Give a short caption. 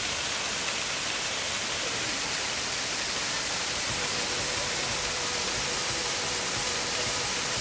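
Waterfall: a steady, dense rush of falling water, close and loud.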